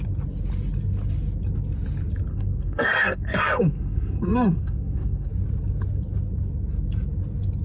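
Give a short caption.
A person chewing food, with faint small wet clicks, over a steady low hum.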